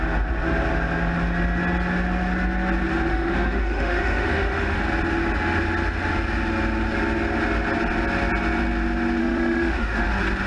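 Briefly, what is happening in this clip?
Race-prepared Sprite/Midget engine at full racing effort, heard onboard over heavy wind rumble from the open cockpit. Its pitch climbs repeatedly as it pulls through the gears.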